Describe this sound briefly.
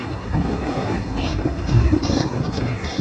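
Birds calling.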